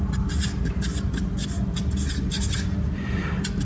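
Marker pen writing on paper: a faint, quick run of short scratchy strokes as a line of figures and symbols is written out.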